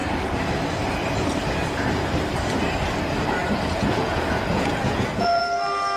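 Indian Railways passenger train rumbling and clattering along a station platform, with voices around it. About four and a half seconds in, the rumble drops out abruptly and several steady held tones take over.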